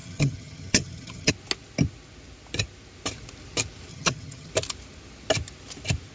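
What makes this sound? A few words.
wood chopping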